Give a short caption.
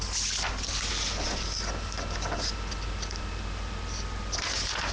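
Irregular bursts of scratchy rustling and small clicks from things being handled close to the microphone, over a steady low electrical hum.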